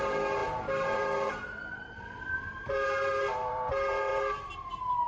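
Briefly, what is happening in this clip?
Fire truck siren wailing, its pitch slowly rising and falling over and over. Repeated horn blasts cut in between the wails, some as several quick short blasts, over city traffic.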